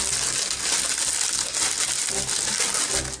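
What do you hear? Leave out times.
Clear plastic packaging bag crinkling and rustling as it is handled and crumpled.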